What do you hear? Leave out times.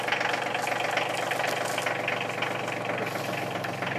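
Compact farm tractor engine running steadily as its front-end loader lifts a full bucket of compost material over the bin.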